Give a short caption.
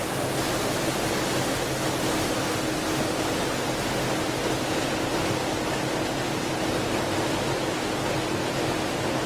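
Steady rushing noise of a river cruise boat under way, with a constant drone from its engine running beneath it.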